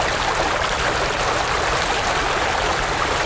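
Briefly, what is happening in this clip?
Small forest stream flowing steadily, a continuous rush and trickle of water.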